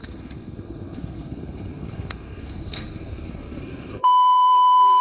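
A loud, steady beep tone lasting about a second, starting about four seconds in, with everything else cut out around it: an edited-in censor bleep. Before it, a low steady rumble.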